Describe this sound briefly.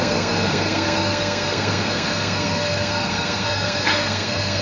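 Steady mechanical hum and drone of room tone.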